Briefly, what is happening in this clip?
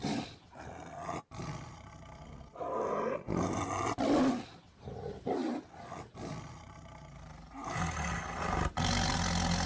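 Tiger roaring and growling: a string of calls, some long and deep, others short.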